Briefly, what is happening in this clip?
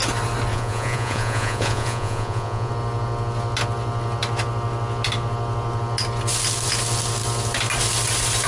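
A steady mechanical hum runs throughout, with a few light clinks.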